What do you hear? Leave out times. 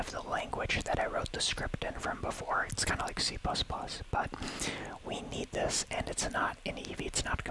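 A man whispering close to the microphone in continuous, unvoiced speech, with many small clicks between the words.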